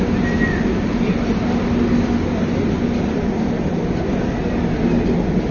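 Railway station ambience: a steady low hum and rumble from passenger trains standing at the platforms below, with a crowd murmuring.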